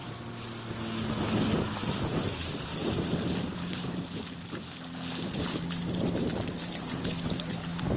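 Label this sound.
vehicle engine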